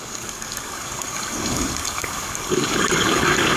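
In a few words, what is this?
water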